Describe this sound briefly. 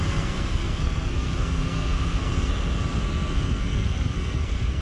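Motorcycle engine running at road speed, its pitch rising and falling with the throttle, under steady wind noise on the camera microphone.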